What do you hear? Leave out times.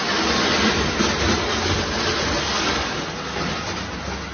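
Prewar Lionel O gauge toy train running on tinplate track.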